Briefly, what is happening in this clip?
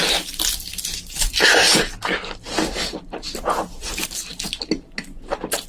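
A person chewing soft, wet crayfish meat.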